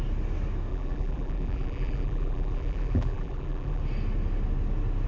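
Car engine and road noise heard from inside the cabin as the car moves slowly in traffic: a steady low rumble, with a single brief click about three seconds in.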